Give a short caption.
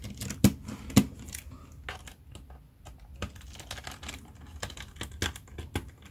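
Irregular small clicks and taps of a Phillips screwdriver tightening the screws of a Dell Latitude 7290 laptop's bottom cover, with hands handling the laptop.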